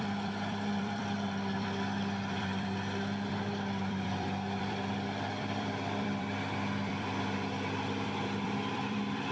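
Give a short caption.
Caterpillar D6R XL bulldozer's diesel engine running hard as the blade pushes wet soil.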